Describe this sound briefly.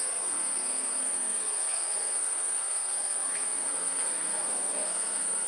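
Insects shrilling in a steady, unbroken high-pitched drone.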